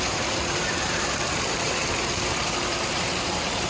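Steady, even rush of water spraying and pouring onto a wet splash-pad floor in a large indoor water park hall.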